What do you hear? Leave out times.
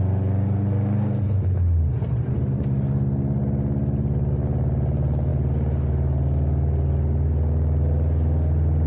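Straight-piped Subaru Impreza WRX's turbocharged flat-four engine rumbling through its open exhaust, heard from inside the cabin while cruising.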